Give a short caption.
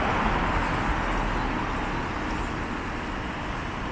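Shallow stream water rushing steadily over a rocky bed.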